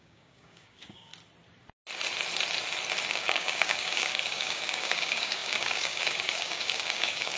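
Batter-coated pointed gourd strips sizzling as they deep-fry in hot oil in a wok, a dense crackling hiss. It starts abruptly about one and a half seconds in, after a quiet start.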